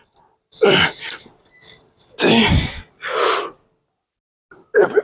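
A man breathing hard and grunting while pushing a seated chest press loaded with the full weight stack: a run of short, forceful exhales, roughly one every second, as he strains through each rep.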